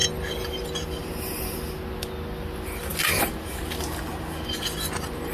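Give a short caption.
Low steady hum with two brief noises.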